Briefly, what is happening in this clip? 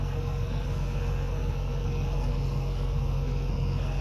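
Steady low hum of a running vehicle engine, growing slowly a little louder.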